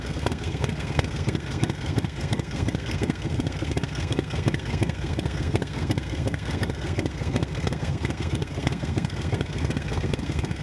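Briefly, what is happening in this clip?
Harley-Davidson Low Rider S's stage 3 122 cubic-inch Milwaukee-Eight V-twin with an S&S 475 cam, through a Two Brothers Racing exhaust, starting up and settling into a steady, pulsing idle with a raspy exhaust note.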